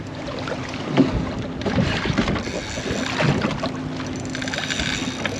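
Wind and water noise aboard a small open boat, with a steady low hum running under it. There are scattered faint clicks and a brief patterned buzz from the spinning reel while a hooked fish is fought on a bent rod.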